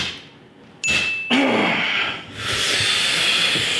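A sharp smack of a hand strike on bare skin about a second in, followed at once by a man's short grunt. Then a steady hissing noise sets in from about halfway.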